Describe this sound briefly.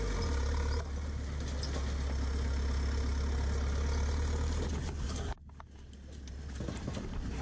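A 1945 jeep driving on a rough dirt road, heard from a camera mounted on the vehicle: a heavy, steady low rumble of engine and road and wind noise.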